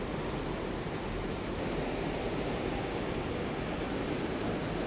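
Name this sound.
flowing water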